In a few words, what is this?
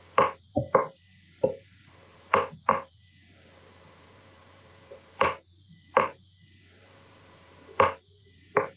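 taps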